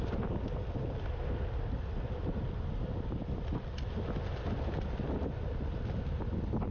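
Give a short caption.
Steady wind noise buffeting the microphone, a heavy, even rush strongest in the low end, unbroken throughout.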